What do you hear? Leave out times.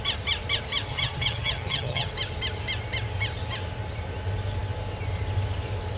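Low steady rumble of an EMD GT22 two-stroke diesel locomotive drawing near, under birdsong. Birds call throughout.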